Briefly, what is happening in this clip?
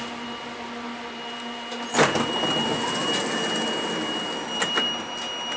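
Inside a regional train carriage: a steady hum from the train's equipment with several fixed high whining tones.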